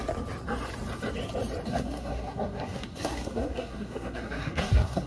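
A dog chewing and mouthing a plush toy with rubber parts, panting, with irregular soft clicks and two dull thumps, one at the start and one about four and a half seconds in.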